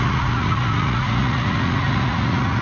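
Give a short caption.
A vehicle spinning its tires in a long burnout: the engine is held at steady high revs while the tires squeal and screech against the pavement.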